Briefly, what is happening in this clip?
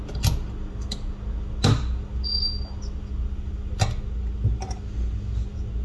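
Small tools clicking and tapping on the parts of a Huawei Y6 2019 smartphone being taken apart: about eight sharp, irregular clicks, two of them much louder.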